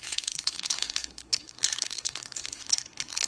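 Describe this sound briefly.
A 1992 Pro Set football card pack's foil wrapper being torn open and crinkled by hand.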